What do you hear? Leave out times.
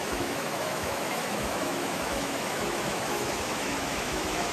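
Shallow mountain river (the Kawakami River) rushing over stones, a steady rush of water.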